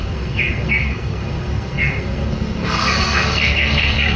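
Small birds chirping: a few separate short chirps, then from about three seconds in a quick run of repeated high notes.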